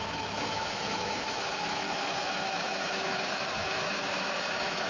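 Saw chain on a homemade fixed-bar log cutter, driven by an electric motor, running steadily. The sound dips briefly near the end.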